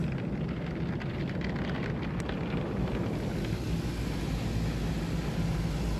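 Automatic car wash spraying water and foam onto the car, heard from inside the cabin as a dense rain-like drumming on the glass and body. A steady low machine hum grows stronger about halfway through.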